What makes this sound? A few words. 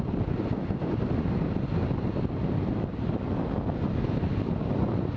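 wind noise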